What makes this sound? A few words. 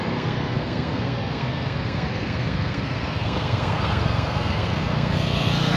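engine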